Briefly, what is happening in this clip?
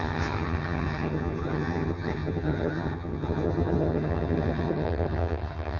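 Traxxas X-Maxx electric RC monster truck running on 6S, its brushless motor and drivetrain whining up and down in pitch with the throttle.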